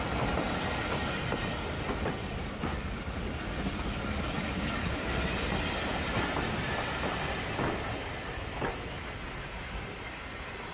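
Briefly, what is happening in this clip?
British Railways Mark 1 passenger coaches rolling past on their bogies: a steady rumble of wheels on rail with occasional sharp clicks as wheels cross rail joints.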